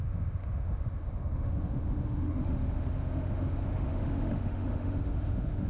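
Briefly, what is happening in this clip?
BMW R1150GS's 1130 cc boxer twin engine running while riding, its note rising and falling with the throttle and dipping briefly a few times.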